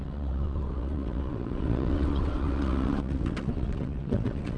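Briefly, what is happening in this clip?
Wind rumbling on the microphone and city traffic noise during a ride on an electric cargo bike.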